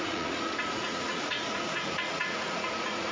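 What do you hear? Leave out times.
Steady, loud machinery drone with a constant high whine, the ambient noise of a ship's engine-room workshop.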